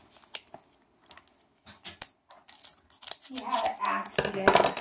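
Foil Pokémon booster pack crinkling as it is cut open with scissors: a few faint sharp snips and rustles, then a person's voice near the end.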